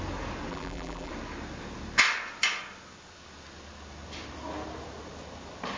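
Metal clanks from the Lartigue monorail's pivoting steel trestle points section as it is swung round on its circular rail to change the points: two sharp clanks half a second apart about halfway in, a faint rolling sound as it turns, and another clank near the end.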